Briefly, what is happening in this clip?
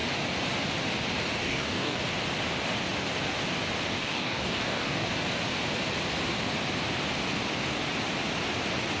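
Muddy flash-flood water pouring over a wide rock waterfall cascade: a loud, steady rush of whitewater, the river in swift, strong flood.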